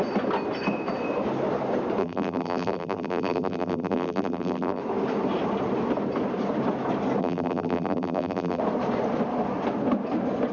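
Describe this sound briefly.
Narrow-gauge steam train running, with a steady rumble and clatter heard from aboard.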